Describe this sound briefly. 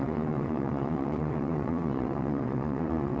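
Steady cabin noise of a jet airliner in flight: engine and rushing air, with a low steady hum.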